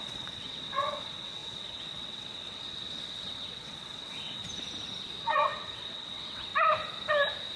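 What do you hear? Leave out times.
A pack of beagles baying on a rabbit's trail.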